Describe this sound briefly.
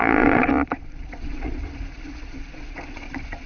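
Water rushing and splashing along a sailboat's hull under way, muffled, coming in irregular surges with many sharp clicks and knocks.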